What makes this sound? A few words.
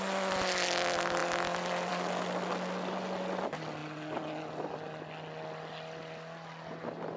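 rally car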